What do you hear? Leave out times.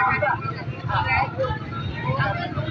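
Several people talking over a steady low engine rumble of passing vehicles.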